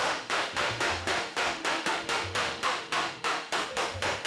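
Body hammer tapping steadily on the steel body panel of a Chevelle, about four firm little taps a second, knocking down a high spot that welding raised along the seam.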